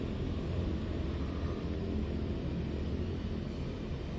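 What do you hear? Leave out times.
Steady motor-traffic noise.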